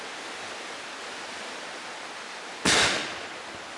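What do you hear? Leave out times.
Aerial fireworks bursting overhead.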